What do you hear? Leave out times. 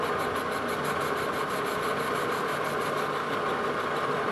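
Metal lathe running steadily with a constant whine while a tool takes a light facing cut, about ten thousandths deep, on a steam-locomotive throttle valve turned between centres.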